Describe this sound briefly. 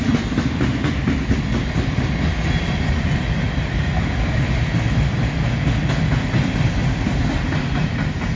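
Freight cars (loaded centerbeam lumber flatcars and covered hoppers) rolling past close by: a steady heavy rumble of steel wheels on rail with clickety-clack over the rail joints.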